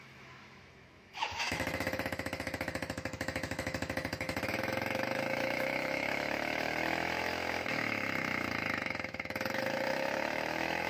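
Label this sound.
motorcycle exhaust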